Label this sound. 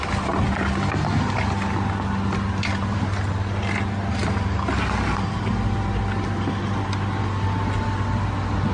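vehicle engine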